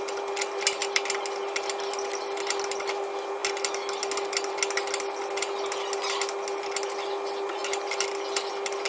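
Steel spanner clicking and clinking on a seized-then-freed NOx sensor as it is wound out of the exhaust downpipe, many quick irregular clicks, over a steady background hum.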